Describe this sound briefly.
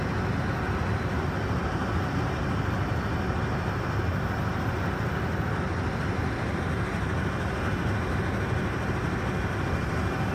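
Freight train of enclosed autorack cars rolling past, a steady noise of steel wheels running on the rails.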